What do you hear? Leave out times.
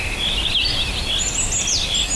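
Several small songbirds singing, their overlapping songs and chirps repeating.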